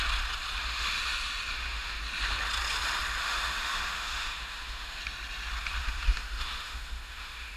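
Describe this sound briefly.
Skis sliding and carving on packed snow, a hiss that swells and fades with the turns, over a steady low rumble of wind buffeting the GoPro's microphone.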